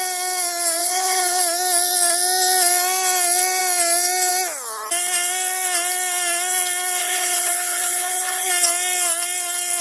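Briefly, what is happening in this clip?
Backpack brush cutter's small petrol engine running at high revs with a steady, high-pitched buzz as it cuts weeds.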